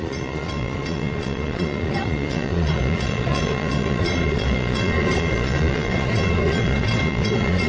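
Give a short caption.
Amtrak passenger train's coaches rushing past a grade crossing, the rumble of the wheels growing steadily louder. The crossing bell rings on over it at an even beat.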